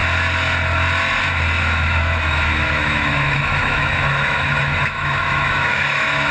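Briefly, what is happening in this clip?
Stock race car engine heard from inside the cockpit at racing speed.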